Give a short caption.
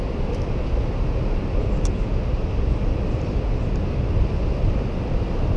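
Steady low rumble of city street traffic picked up by a small action-camera microphone.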